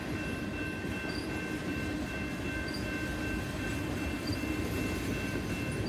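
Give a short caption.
A freight train of covered hopper cars rolling past close by: a steady rumble and clatter of steel wheels on the rails.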